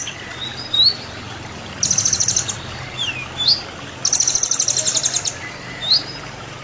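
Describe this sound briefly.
A mix of recorded songbird calls, with short rising whistles, quick chips and fast buzzy high trills coming in bursts, over a steady rush of running water.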